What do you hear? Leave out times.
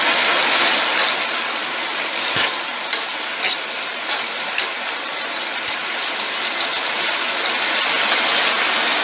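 Three-cup chicken wings sizzling and bubbling hard in a stainless frying pan over a high gas flame as the sauce reduces.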